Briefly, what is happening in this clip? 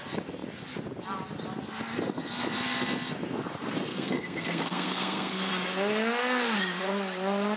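Citroën C2 rally car driven hard on a loose dirt stage.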